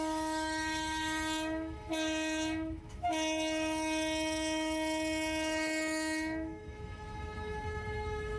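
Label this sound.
train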